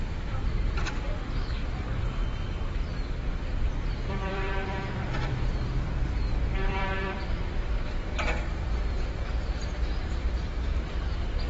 Lotus Pond, Zuoying District - Sound from water-skiing facilities
Sound from water-skiing facilities, Traffic Sound, The weather is very hot